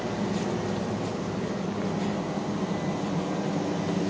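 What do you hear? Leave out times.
Steady low mechanical hum of a store's background, with a few faint clicks and rustles from the phone being moved about.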